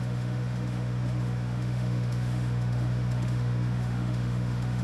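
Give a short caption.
Skid-steer loader engine running at a steady pace, growing steadily louder as the machine drives closer.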